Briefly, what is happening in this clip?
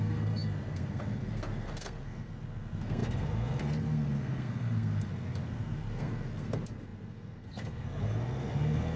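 John Deere 6320 tractor's diesel engine running as it drives a Normand inverted snowblower through deep drifted snow, heard from the cab.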